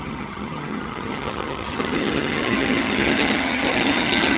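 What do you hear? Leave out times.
Long passenger train hauled by an EP2K electric locomotive approaching and passing at speed.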